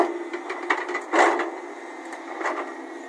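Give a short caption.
Volvo crawler excavator digging hard red earth and rock.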